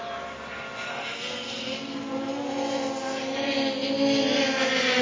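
DJI Mini 3's propellers whining as the small quadcopter descends to land close by. The hum grows louder and bends slightly in pitch as it comes in.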